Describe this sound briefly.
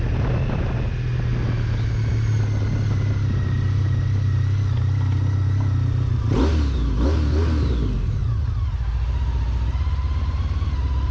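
Honda ST1300's V4 engine, fitted with Delkevic aftermarket mufflers, running steadily as the motorcycle rolls along at low speed.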